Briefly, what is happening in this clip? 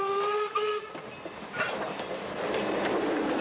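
Steam locomotive whistle blowing the grade-crossing signal, long, long, short, long, with a chord-like tone, after a fainter whistle tone.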